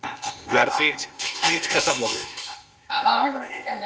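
Steel dishes, pots and cutlery clinking and clattering irregularly as they are washed by hand at a sink.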